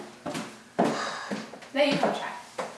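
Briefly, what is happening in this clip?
Indistinct talking, with high-heeled shoes clacking in a regular walking rhythm on a hardwood floor.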